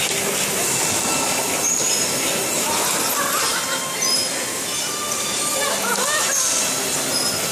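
Electric bumper cars running on a rink: a steady rolling rumble with short, high squeals scattered through it, and some riders' voices.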